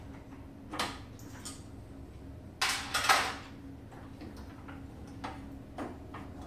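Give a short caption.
Scattered clicks and knocks of hands and tools working on the metal housing of a Phoenix Medical infant resuscitator.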